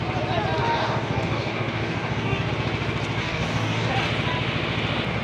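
A small engine running steadily with a fast, even pulse, under faint voices of people talking at a distance.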